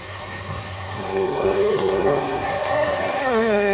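An angry black-and-white alley cat giving one long, low yowl that starts about a second in, holds a steady pitch, then drops lower near the end.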